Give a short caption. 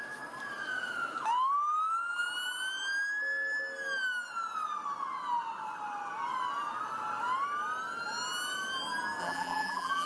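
Sirens of several police cruisers wailing together. Their rising and falling tones overlap out of step over the noise of passing traffic.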